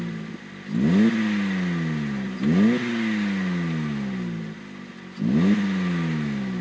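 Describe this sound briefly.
2003 Vauxhall Corsa C SXi engine sounding through its twin-tip exhaust. It idles steadily, with a single sharp click.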